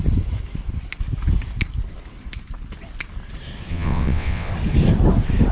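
A flock of shorn ewes trotting past over a dirt pen, a steady patter of hooves with a few sharp clicks among them, growing louder in the last couple of seconds.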